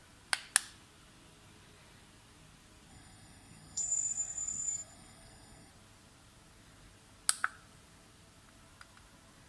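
Geratherm NonContact infrared thermometer being operated: its plastic button clicks twice about half a second in, then the thermometer gives one steady, high-pitched beep lasting about a second, the signal that a reading is done. Two more button clicks come near the end.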